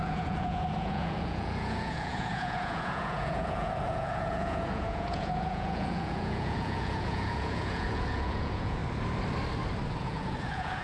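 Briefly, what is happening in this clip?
Onboard sound of a go-kart lapping a track: its motor note rises and falls over and over as it speeds up on the straights and slows for the corners.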